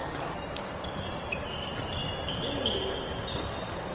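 Badminton rally: sports shoes squeaking again and again on a wooden court floor, with a couple of sharp racket strikes on the shuttlecock.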